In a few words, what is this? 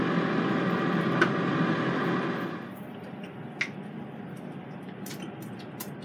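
air fryer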